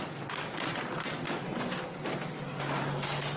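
A quick, irregular run of sharp clicks and taps, several to the second, thinning out after about a second and a half, followed by a faint low steady hum.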